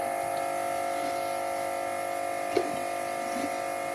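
Steady electrical buzzing hum, with a faint click about three seconds in.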